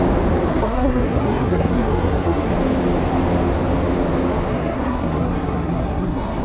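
Steady rumble and hum of a São Paulo metro train, heard on the platform and then inside the carriage.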